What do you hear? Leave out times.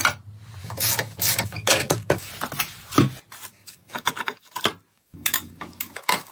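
Hand tools working on a rusted steel motorcycle frame: a socket ratchet clicking in quick runs as bolts are undone, with many small metal clinks and knocks.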